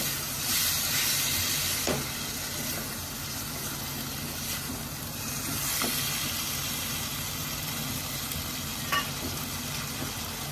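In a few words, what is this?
frying food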